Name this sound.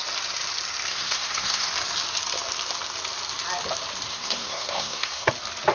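frying onions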